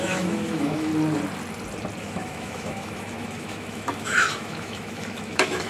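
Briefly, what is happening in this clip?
Thick chicken gravy sizzling and bubbling in a nonstick pan as a plastic spatula stirs it, with a few sharp knocks and scrapes of the spatula against the pan.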